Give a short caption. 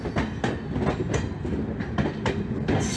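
Express train running at speed, heard from an open coach doorway.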